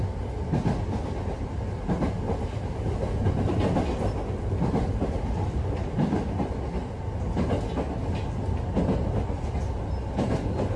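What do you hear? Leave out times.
Commuter train running along the line, heard from inside the passenger car: a steady rumble of wheels on the rails with the clickety-clack of rail joints passing under the car.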